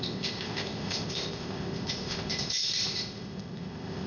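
Small metal clicks and clinks from the hook and buckle of a boat-cover tie-down strap being handled, with the loudest rattle a little before three seconds in. A steady low hum runs underneath.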